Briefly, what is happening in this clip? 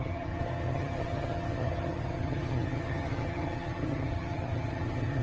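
Motorboat engine running at a steady cruising speed, heard on board as a constant drone with no change in pitch.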